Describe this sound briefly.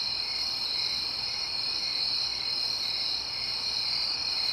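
Night insect chorus: crickets trilling steadily.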